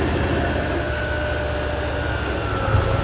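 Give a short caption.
Military amphibious bridging vehicle's engine running steadily under load with a high whine that shifts in pitch, over churning water, as it drives through the river and climbs out up the bank.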